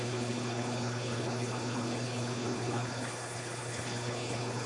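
Taig CNC mill running steadily: the spindle motor hums while the end mill cuts into a foam block and the table is driven along under the cutter.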